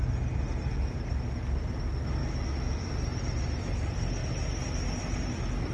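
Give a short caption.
Steady low engine rumble with an even hiss and a thin, steady high whine over it.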